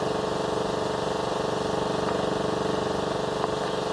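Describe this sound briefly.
Steady hum and hiss of an old 1930s film soundtrack, with only a few faint, brief sounds in it.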